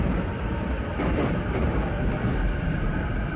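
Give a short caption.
Cabin running sound of a JR E233-1000 series electric train.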